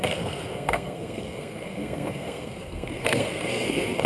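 Hockey skates gliding and scraping on rink ice, with a louder scraping hiss about three seconds in and a few sharp clacks.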